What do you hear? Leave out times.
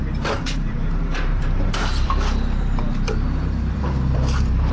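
Steady drone of a motor-driven hydraulic pump unit powering a rescue cutter, with sharp snaps and clinks of concrete and steel rebar breaking under the tool's jaws, half a dozen of them scattered through.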